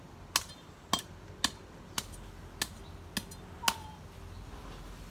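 Seven sharp chops of a large knife blade striking something, about two a second, then stopping.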